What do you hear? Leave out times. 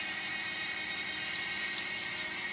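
Steady hum of running factory machinery, with a constant high whine over it.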